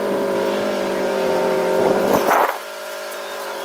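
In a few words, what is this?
hum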